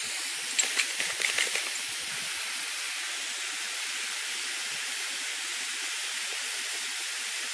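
Garden hose spray nozzle hissing steadily as a jet of water sprays out, with a few short clicks between about a half and one and a half seconds in.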